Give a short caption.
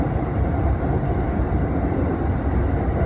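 Electric commuter train running along the track, heard from inside the carriage: a steady rumble of wheels on rail.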